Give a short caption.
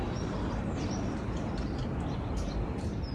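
Steady low background hum of the city with scattered short bird chirps and calls.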